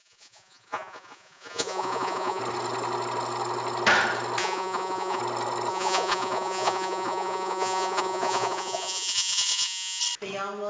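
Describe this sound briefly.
Rapid papery rustling of envelopes being handled.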